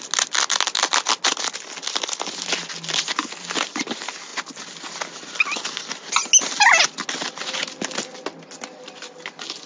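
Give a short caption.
A plastic bubble mailer being opened and torn, with crinkling of plastic and bubble-wrap packets as the contents are pulled out and handled.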